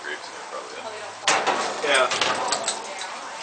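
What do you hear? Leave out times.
Background chatter of several people, with occasional knocks and clatter of equipment being handled.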